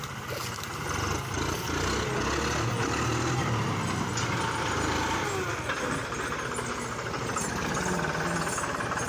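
Farm tractor's diesel engine running steadily as it pulls a trailer loaded with sugarcane close past, a little louder about one and a half seconds in.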